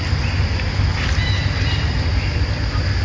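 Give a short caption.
Forest ambience: a steady high insect buzz over a low rumble.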